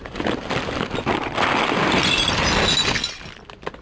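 A heap of small rusty scrap-metal parts clattering and clinking as they are tipped out onto a jute sack, loudest about two seconds in and dying away a little after three seconds.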